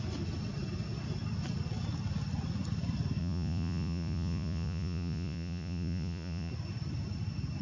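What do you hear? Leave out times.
Steady low outdoor background rumble with faint, steady high-pitched tones above it and a few faint clicks.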